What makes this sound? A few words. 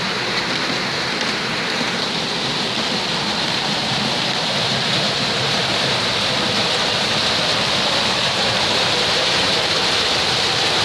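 rain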